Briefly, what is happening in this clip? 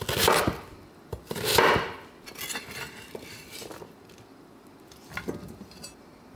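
Chef's knife chopping through sweet potato onto a wooden cutting board.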